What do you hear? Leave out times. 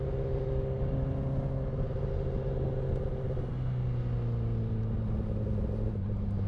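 Inline-four liter-class sport motorcycle engine.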